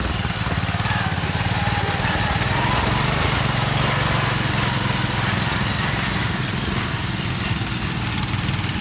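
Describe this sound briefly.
Racing ride-on lawn mower engines running.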